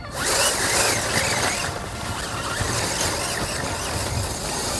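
Electric RC truck (Remo Hobby 1631 Smax) driving over dry fallen leaves: the motor and gears whine while the 3D-printed tyres crunch through and throw up the leaves in a loud, steady rustling hiss. It sets in suddenly just after the start.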